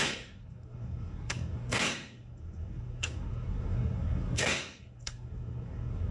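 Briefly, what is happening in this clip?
Palmetto State Armory AR-15 firing .22LR through a .22 bolt.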